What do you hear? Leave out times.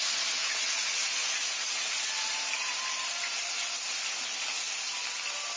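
Elbow macaroni deep-frying in hot oil: a loud, steady sizzle with scattered small pops, stirred with a wire skimmer.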